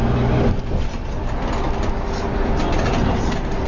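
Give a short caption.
Scania OmniCity N230UD double-decker bus under way, heard from inside the lower deck: diesel engine running with road and tyre rumble.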